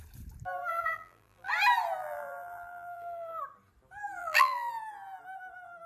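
A small white dog howling: two long howls, each held and then sliding down in pitch, the first beginning about one and a half seconds in.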